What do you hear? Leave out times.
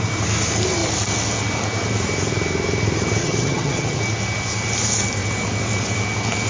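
Cheetah purring: a steady, low, rapidly pulsing rumble that runs on without a break.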